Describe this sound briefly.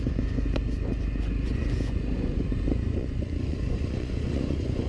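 Dirt bike engine running steadily on the trail, its revs shifting up and down, with scattered knocks and rattles from the bike over rough ground.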